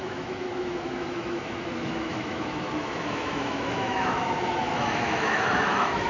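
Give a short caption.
Seibu 6000 series electric train pulling into a station and slowing. Its motor whine falls steadily in pitch over the running noise of wheels on rail, growing louder as the cars come alongside.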